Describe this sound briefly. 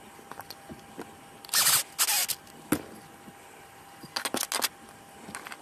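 Cordless drill-driver running in short bursts, about eight of them, driving small screws through steel plates into 3D-printed plastic parts. Sharp clicks of small metal parts being handled come between the bursts.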